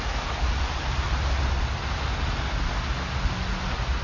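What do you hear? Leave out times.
Wind blowing across the action camera's microphone.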